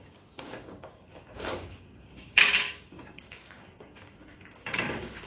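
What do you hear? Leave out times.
Hard plastic toy track pieces clicking and clattering onto a glass tabletop as they are taken out of a cardboard box, with packaging rustling.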